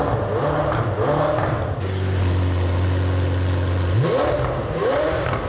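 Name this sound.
car engine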